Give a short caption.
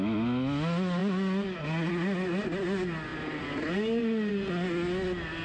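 Two-stroke motocross bike's engine heard on board, revving up and dropping off over and over as the throttle is opened and closed.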